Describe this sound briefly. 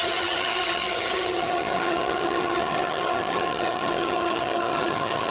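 An Amtrak Coast Starlight passenger train runs past on the coast line.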